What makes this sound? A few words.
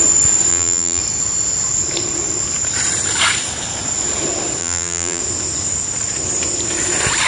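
insect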